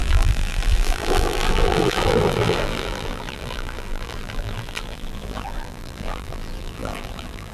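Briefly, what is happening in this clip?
A dog splashing through pond water.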